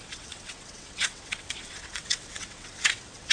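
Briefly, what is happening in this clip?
Small plastic clicks, taps and scrapes from handling the Seagate Central enclosure's plastic cover, drive frame and hard drive during assembly.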